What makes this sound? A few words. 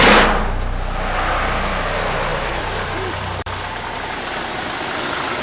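car engine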